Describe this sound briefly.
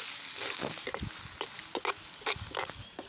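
A metal spoon scrapes and clinks against a clay cooking pot as the fried goat blood is scraped out onto a metal plate, with a few duller knocks later on. Behind it a steady high buzz of insects goes on.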